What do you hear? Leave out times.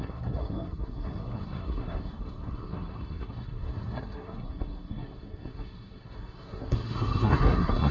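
Motorcycle riding on a wet road.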